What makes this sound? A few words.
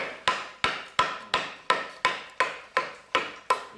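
chisel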